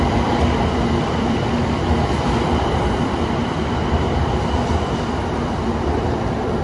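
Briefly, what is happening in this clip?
A 700 series Rail Star Shinkansen train departing and accelerating along the platform.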